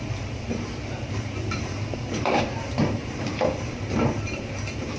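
Metal spatula clinking against a wok while stirring a thick chicken and potato curry, four knocks about half a second apart past the middle, the first loudest, over a low steady background noise.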